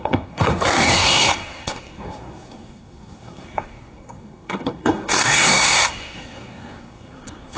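Cordless power tool undoing the 10 mm bolts that hold an under tray: two short runs, each under a second, the motor whine rising as it spins up. Small clicks and knocks come just before each run.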